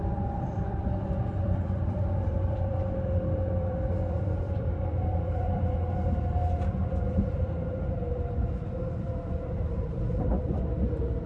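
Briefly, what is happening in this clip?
Inside a moving E353 series electric limited express train: the electric motors whine steadily over the low rumble of the car.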